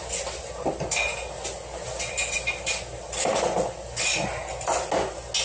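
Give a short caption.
Ceramic plates and dishes clattering and clinking as they are picked up and set down on a counter, in irregular knocks with a brief ring now and then.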